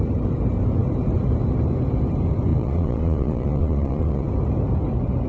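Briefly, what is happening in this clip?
Yamaha XSR900's inline three-cylinder engine running at a steady cruise on the road, mixed with heavy wind rush over the microphone at speed.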